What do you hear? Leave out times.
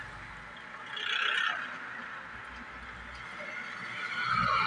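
Street traffic passing close by.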